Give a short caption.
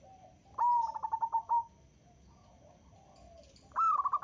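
Zebra dove (perkutut) cooing.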